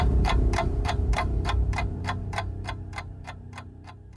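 Clock ticking, about four ticks a second, over a low steady drone, the whole fading out to silence near the end.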